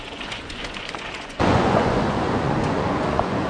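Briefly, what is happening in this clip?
Mountain bike rolling on a gravel trail: tyres crunching, with light clicks and rattles.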